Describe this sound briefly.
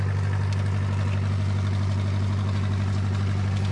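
John Deere New Generation tractor engine running steadily under load while pulling a corn planter: an even, unchanging low engine hum.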